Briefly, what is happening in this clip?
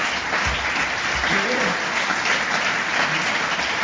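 Audience applauding steadily.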